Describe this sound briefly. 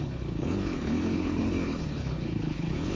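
Dirt bike engine heard from on the bike, running steadily with its pitch rising and falling several times as the throttle is opened and closed.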